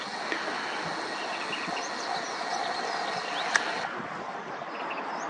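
Steady outdoor background noise with faint, brief high chirping calls of distant birds scattered throughout. A faint steady high tone stops about four seconds in, just after a single sharp click.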